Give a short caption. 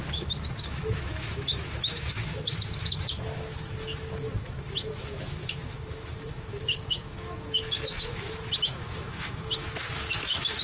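Baby chicks peeping.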